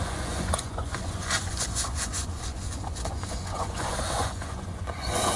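Close-up mouth noises of a person chewing food: many quick small wet clicks. Two short hissing sounds come near the end.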